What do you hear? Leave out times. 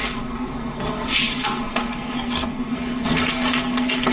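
Plastic snack wrappers crinkling in short, irregular rustles as packets are lifted out of a cardboard box and set down on a table.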